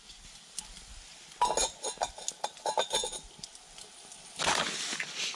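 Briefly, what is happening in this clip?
Campfire cooking with a metal camp pot.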